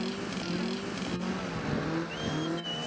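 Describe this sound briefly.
Small motorcycle engine revved hard in quick repeated bursts, its pitch climbing with each one, as the bike spins and drifts in circles on concrete.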